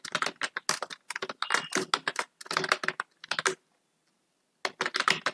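Keystrokes on a computer keyboard, typing in quick runs of clicks, with a pause of about a second a little past the middle.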